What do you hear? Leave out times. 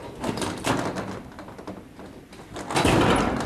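Steel walk-in door of a metal building.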